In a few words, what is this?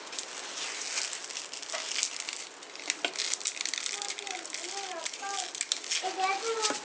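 vegetable peeler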